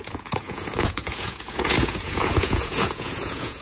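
Plastic bubble wrap crinkling as it is pulled apart by hand and cut open with scissors, in irregular sharp crackles.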